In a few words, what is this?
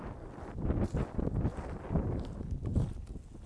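footsteps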